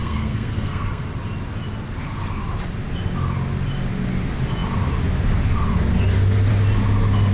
Shuangxi Park, Taipei - In the Park
The park early in the morning, Sony PCM D50 + Soundman OKM II
信義區, 台北市 (Taipei City), 中華民國